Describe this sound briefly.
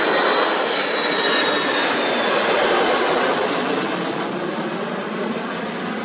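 Jet2 Boeing 737's twin CFM56 turbofan engines passing low overhead and drawing away.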